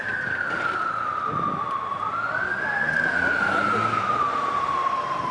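Emergency vehicle siren on a slow wail: the tone climbs in about a second and sinks over about three seconds, repeating, over engine and traffic noise.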